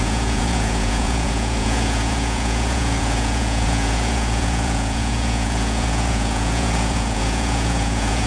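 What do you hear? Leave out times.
Small ferry boat's engine running steadily under way.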